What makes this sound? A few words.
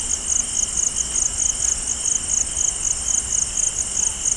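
cricket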